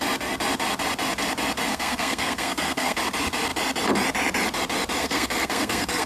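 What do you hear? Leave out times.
Spirit box sweeping through radio stations.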